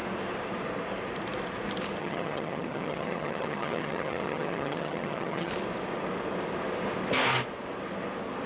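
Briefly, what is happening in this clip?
A car driving at steady speed on a paved road: an even hum of engine and tyre noise. A single sharp knock sounds late on.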